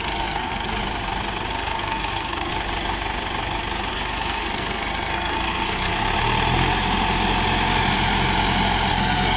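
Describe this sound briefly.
Swaraj 843 XM tractor's three-cylinder diesel engine running under load as the tractor, hauling a loaded trolley, labours to pull free of deep sand.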